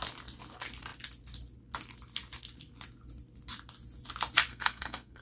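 Trading cards being handled and flipped through: irregular crinkling and short, light snaps of card.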